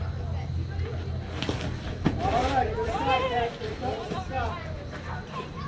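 Voices calling out across an outdoor baseball field, loudest for a couple of seconds near the middle, over a steady low hum. One sharp crack comes about two seconds in.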